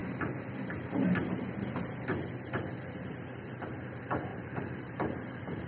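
Steady low machinery hum with irregular sharp clicks and knocks, roughly one every half second to second.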